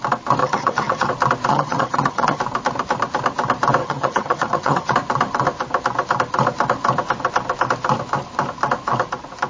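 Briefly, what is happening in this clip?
Homemade fan-type Stirling engine running on the heat stored after its alcohol flame went out.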